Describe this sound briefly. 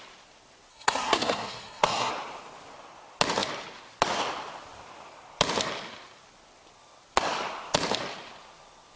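Consumer fireworks finale cake firing shot after shot.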